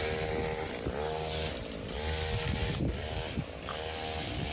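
Small engine revved up and eased off over and over, a rising then steady whine about once a second.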